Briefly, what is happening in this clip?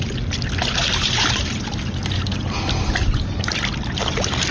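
Splashing and dripping in shallow water as a stringer of sheepshead is lowered in and lifted out, the hooked fish flapping at the surface, with many short splashes.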